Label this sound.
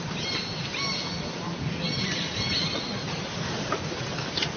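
animal call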